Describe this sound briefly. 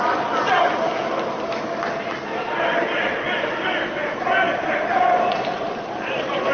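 Indistinct shouting of coaches and players running a football workout drill in a large indoor practice hall, voices calling over one another, with a few sharp hits or claps among them.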